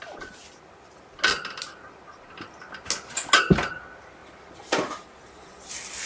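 Scattered knocks and clatter of small objects being handled and moved about, loudest just over halfway through, with a brief rustle near the end.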